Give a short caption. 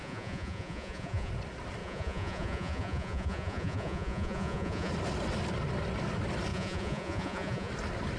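Sea waves washing in among shore rocks: a continuous surging wash that swells and ebbs.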